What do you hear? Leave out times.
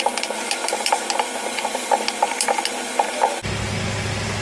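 Wooden rolling pin rolling out pie dough on a countertop: irregular light clicks and knocks.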